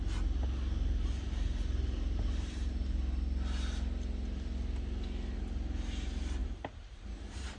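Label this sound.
blowing through straw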